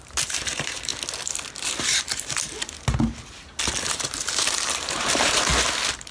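Packaging crinkling and rustling as diamond painting kits are pulled out of their shipping box and handled, irregular with short pauses.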